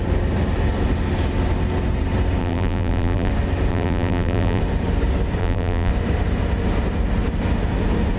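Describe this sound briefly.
Steady low rumble of a vehicle's engine and tyres, heard from inside while cruising at highway speed.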